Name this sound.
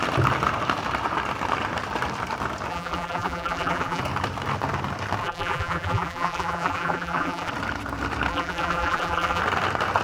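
outdoor ambience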